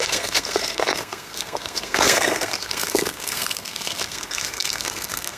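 KitKat chocolate-bar wrappers being torn open and crinkled by hand, two people unwrapping at once, in irregular rustling bursts. The loudest rustle comes about two seconds in.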